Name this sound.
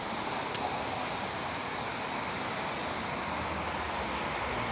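car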